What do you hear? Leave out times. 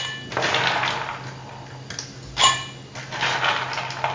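Steel bowl of drained, soaked cowpeas being lifted and tipped, the beans rattling and sliding against the metal with light clinks, in several short bursts over a faint steady low hum.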